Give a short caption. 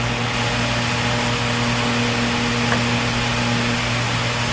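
A steady background hum over a constant hiss.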